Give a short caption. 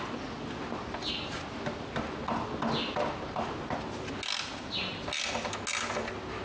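Combination wrench working loose the drain plug of an oil pan: a series of sharp metal clicks and knocks.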